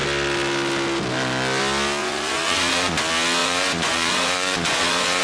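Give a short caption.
Ducati Panigale V4's V4 engine running through an Austin Racing exhaust under full throttle on a dyno.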